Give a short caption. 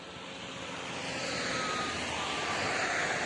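A vehicle passing close by.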